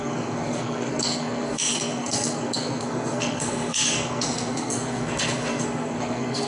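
Kitchen scissors and metal tongs clinking against a shallow metal pan of braised short ribs as the meat is cut up. There is a scattered series of sharp clinks, the loudest about four seconds in, over a steady low hum.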